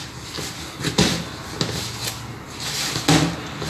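Pizza dough being worked by hand and a metal spoon in a plastic bowl: soft mixing and scraping noise broken by a few sharp knocks against the bowl.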